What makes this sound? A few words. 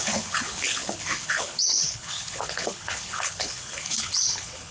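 animal call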